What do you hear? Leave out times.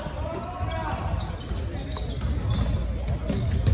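Basketball bouncing on a hardwood gym court during play, with a steady background of voices in the large hall.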